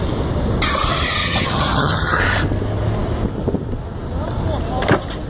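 Longboard wheels rolling over rough concrete with a steady low rumble, and wind buffeting the microphone. A louder hiss comes from about one second to nearly three seconds in, and there is one short knock near the end.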